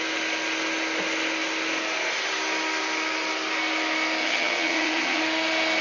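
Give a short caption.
Hoover Turbopower U2198 upright vacuum cleaner running steadily: a constant motor tone over the rush of air.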